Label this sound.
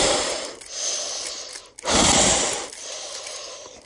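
puzzle cube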